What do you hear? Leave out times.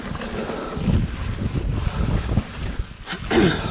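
Mountain bike rolling fast down bumpy slickrock: wind buffets the camera microphone, and tyres on rock and the bike's chain and frame clatter in frequent knocks.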